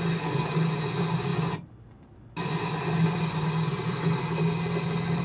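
Acaia Orbit coffee grinder's motor running at its espresso setting, a steady mechanical hum played back through a screen's speakers. The sound cuts out abruptly for under a second about one and a half seconds in, then carries on.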